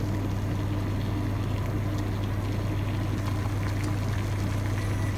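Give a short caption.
Water at a rolling boil, bubbling steadily in a stainless steel saucepan, with a low steady hum underneath.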